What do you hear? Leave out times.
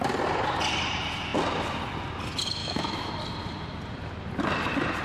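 Tennis rally.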